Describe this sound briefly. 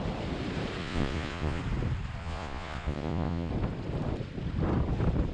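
Wind buffeting the microphone in uneven gusts over the steady wash of sea waves on a rocky reef edge.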